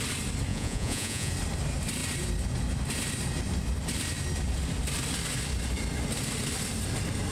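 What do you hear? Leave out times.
Empty intermodal well cars of a freight train rolling past at close range: a steady rumble of steel wheels on rail with rhythmic clacking as the wheels run over the track joints and the rail crossing diamond.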